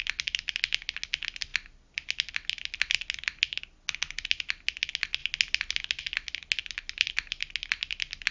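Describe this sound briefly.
Fast continuous typing on an aluminium KalamKorn gummy-o-ring-mounted mechanical keyboard with HMX Sunset Gleam switches: dense, clacky, fairly high-pitched keystrokes.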